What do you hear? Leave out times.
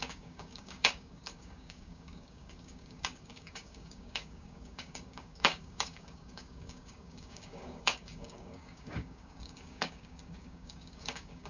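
Split-log wood fire crackling in a steel drum fire pit.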